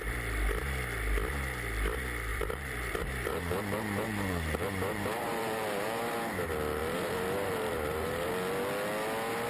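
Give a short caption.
Triumph Thunderbird 650cc parallel-twin engine of a racing sidecar outfit at full race.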